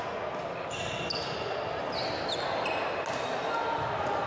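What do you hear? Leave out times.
Badminton rackets striking shuttlecocks, a string of sharp clicks, with sports shoes squeaking briefly on a hardwood gym floor. All of it echoes in a large sports hall.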